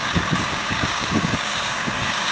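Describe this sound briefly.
Diesel engine of a large John Deere four-wheel-drive tractor running steadily under load as it pulls a tile plow through dry, hard soil.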